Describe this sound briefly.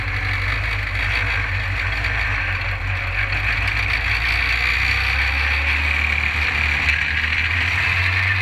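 SpeedSTR short-track race car's engine running hard at speed, heard from the cockpit. Its pitch climbs.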